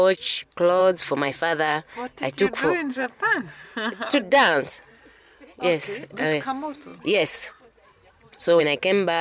Old Independence Stadium, Lusaka, Zambia - Tasila Phiri dancing around the world...
... Tasila continues with her story...
26 November 2012